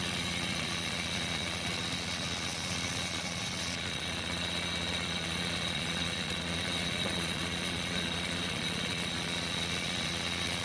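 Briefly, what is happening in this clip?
Vertical band sawmill running steadily while timber is ripped into boards: a constant low hum with a high, even whine, and no pauses or changes in speed.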